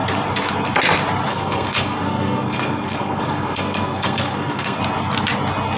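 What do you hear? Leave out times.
Irregular plastic clicks, taps and knocks from hands working parts and cables inside an opened Canon MP287 inkjet printer.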